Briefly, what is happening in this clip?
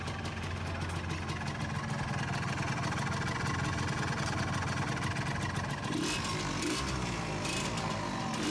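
A Yamaha motorcycle engine running steadily.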